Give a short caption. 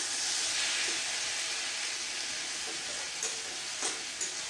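Vegetable curry frying and sizzling in oil in a pan on a gas stove while a spatula stirs it, with small scrapes and taps.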